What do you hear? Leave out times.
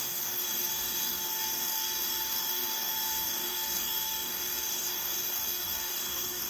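Brushless hoverboard hub motor spinning a fan blade at high speed: a steady hum with several steady whining tones.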